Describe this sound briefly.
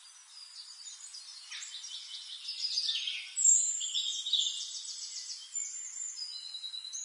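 Songbirds singing.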